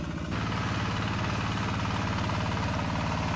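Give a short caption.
Hand tractor's single-cylinder engine running steadily as it pulls through a flooded rice paddy.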